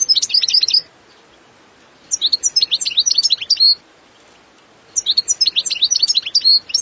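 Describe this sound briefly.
European goldfinch singing in repeated phrases of rapid, high twittering notes.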